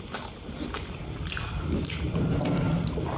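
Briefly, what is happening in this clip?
Close-up, quiet chewing and wet mouth sounds of a person eating rice and curry by hand: many short soft clicks and smacks.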